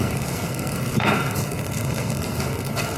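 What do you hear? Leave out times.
Metal pot lid set back onto a steel cooking pot.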